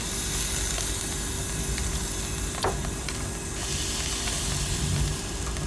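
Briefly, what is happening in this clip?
Pork belly skewers sizzling faintly on an electric grill. The sizzle swells and fades in patches, with a few light clicks.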